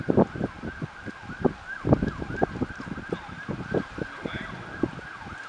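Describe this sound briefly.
Emergency vehicle siren sounding as a steady high tone.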